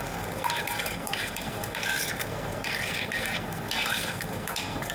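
A metal spoon stirring coco beans and diced vegetables in broth in a small stainless steel saucepan, with irregular wet scrapes and clinks against the pan.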